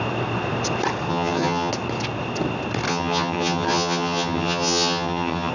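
Tennis ball bouncing and being handled on a hard court between points: irregular sharp knocks, the two loudest about a second and a half and one and a half seconds in, then lighter taps and a brief rustle near the end, over a steady high whine.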